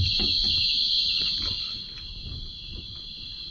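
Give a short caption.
A dense, steady chorus of night insects trilling high.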